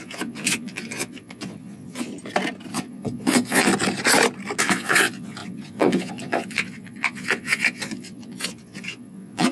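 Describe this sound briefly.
Sharp clicks, taps and crinkles of a Mini-ITX motherboard and its anti-static bag being handled as the CPU socket is opened and an Intel processor is fitted.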